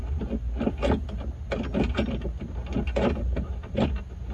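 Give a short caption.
Bolt on a Jeep Wrangler's aluminum grab handle being tightened with a 3/16 hex tool.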